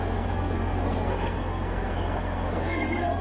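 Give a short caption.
Alishan Forest Railway diesel locomotive's engine running steadily with a deep, even hum.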